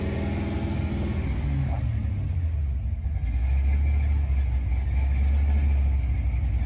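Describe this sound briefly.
Ford 302 (5.0) V8 running with its slipped roller rocker refitted.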